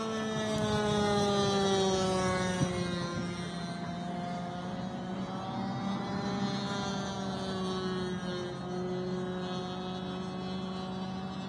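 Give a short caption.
Great Planes Revolver RC model airplane's motor and propeller running in flight overhead, its pitch sliding down and up repeatedly as the plane passes and turns.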